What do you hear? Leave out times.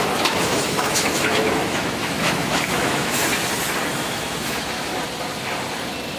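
Woodworking mill machinery and lumber conveyors running steadily, with a handful of sharp knocks.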